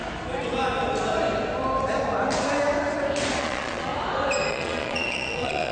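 Badminton rackets striking the shuttlecock every second or so, each sharp hit echoing in a large sports hall, over indistinct voices in the hall.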